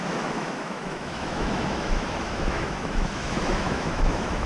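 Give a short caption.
Waves washing onto the beach of a sand spit, with wind buffeting the microphone.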